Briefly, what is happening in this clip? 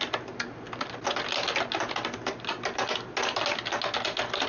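Fast typing on a retro typewriter-style keyboard with round keycaps: a long run of clacking keystrokes.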